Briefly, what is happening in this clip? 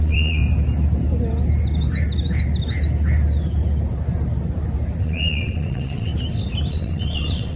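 Several wild birds singing and chirping on and off over a steady low background rumble.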